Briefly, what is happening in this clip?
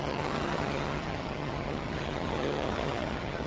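Surf washing onto a sandy beach, with wind buffeting the microphone.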